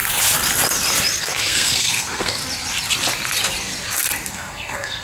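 Forest ambience: a steady faint hiss with scattered clicks and rustles of walking through undergrowth, and a few faint bird chirps near the end.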